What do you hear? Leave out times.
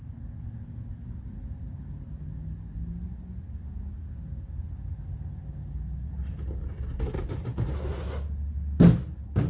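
Steady low rumble.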